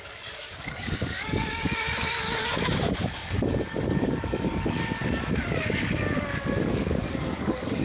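Brushless electric motors of RC speedboats whining at speed. The high whine climbs about half a second in and drops in pitch about two-thirds of the way through, over an irregular low rumble.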